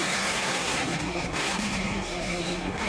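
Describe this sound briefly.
Porsche 944 Spec race car's four-cylinder engine heard from inside the cockpit at racing speed. Its pitch climbs steadily through each gear and drops sharply at each gear change. A few times the throttle lifts briefly and the pitch falls before it climbs again.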